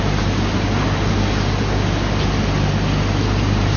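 A steady mechanical hum: a motor or engine running evenly, with a constant low drone under a wash of noise.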